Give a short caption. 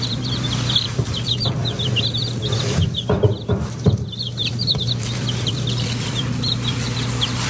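A brood of young chicks peeping continuously, many short high peeps overlapping, over a steady low hum.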